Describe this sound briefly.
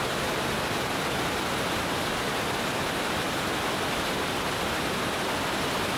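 Steady wind noise over the microphone of an action camera mounted outside under the wing of a Cessna 205 in flight: an even, unbroken rush of airflow with no distinct engine tone.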